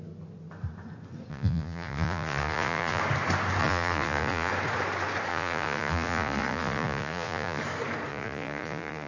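Audience applauding, starting about one and a half seconds in after a couple of sharp knocks, peaking and then slowly dying away.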